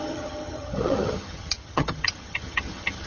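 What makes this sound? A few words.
power window motor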